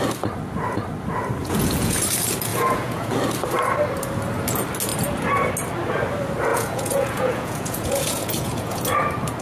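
Dry crackling and snapping as a brittle, porous lump is crumbled by hand, small fragments breaking off and falling. Short high whines come and go over it.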